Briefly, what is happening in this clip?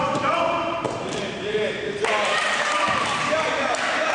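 Live gym audio of a youth basketball game: a basketball bouncing on the hardwood floor amid the indistinct calls and chatter of players and spectators, echoing in a large hall.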